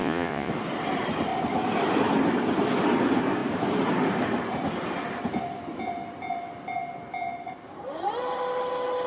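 Electric commuter train of the Tobu Tojo Line running past on the rails, a loud, even rumble that fades about five and a half seconds in. Short repeated ringing tones follow, then a long, steady tone that rises in pitch as it starts and cuts off suddenly at the end.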